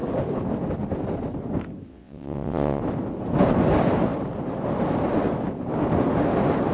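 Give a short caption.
Strong, gusty mountain wind buffeting the camera's microphone.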